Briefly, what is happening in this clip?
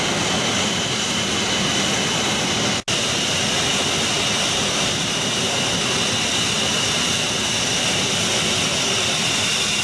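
English Electric Lightning's Rolls-Royce Avon turbojets running on the ground at idle.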